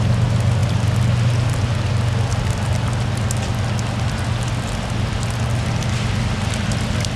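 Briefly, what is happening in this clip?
Steady rain falling, with scattered drops ticking, over the low steady drone of a diesel locomotive's engine.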